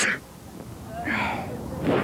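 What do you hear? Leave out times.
A man forcing a sneeze on cue close to a handheld microphone.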